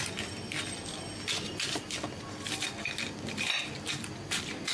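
A small knife cutting slits into once-fried, batter-coated chicken leg pieces on a ceramic plate: irregular sharp clicks and scrapes, about two a second, as the blade goes through the crisp crust and knocks the plate.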